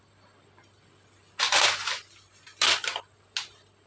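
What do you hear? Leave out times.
A few short bursts of clicking and rustling kitchen handling noise, separated by quiet stretches, over a faint steady low hum.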